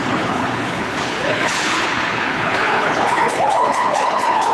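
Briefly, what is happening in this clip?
Ice hockey game sounds in a rink: spectators and players calling out.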